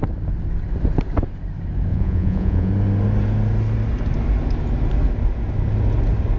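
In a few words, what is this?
car engine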